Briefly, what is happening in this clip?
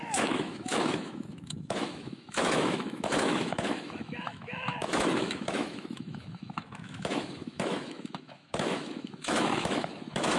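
Gunfire from soldiers' rifles: sharp single shots and rapid bursts fired in quick succession, overlapping, with brief lulls.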